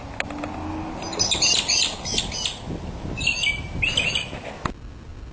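Birds giving rapid, high chirping calls in three bursts, the first starting about one and a half seconds in, during a fight between two birds over a mate.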